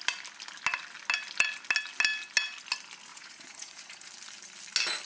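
Beaten eggs sizzling as they go into hot butter and oil in a non-stick skillet. Over the sizzle, a wooden spatula scrapes the egg off a ceramic plate with a quick run of clicks and taps, a few of them ringing briefly. A louder scrape comes near the end.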